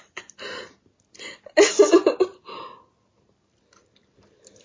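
A man's mouth and voice close to the phone microphone: small clicks at the start, a short voiced sound about two seconds in, then a sharp short burst of breath near the end, with silence in between.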